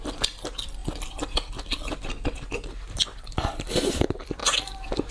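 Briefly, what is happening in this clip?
Close-miked eating: wet chewing and lip smacking with many short crackly clicks as braised meat is bitten and pulled apart by hand.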